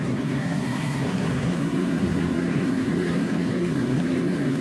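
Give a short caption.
Pre-war racing car engines running.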